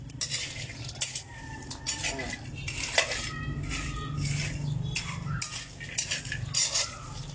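A metal spoon stirring and scraping dried cacao seeds around a metal pan as they dry-roast over a wood fire, in irregular scrapes and clinks with the seeds rattling against the pan.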